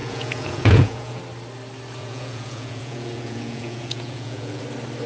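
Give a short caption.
Steady low kitchen hum.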